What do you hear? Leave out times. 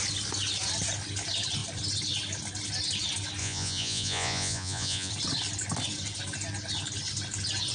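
Small birds chirping constantly over a steady low hum, with a few sharp clicks.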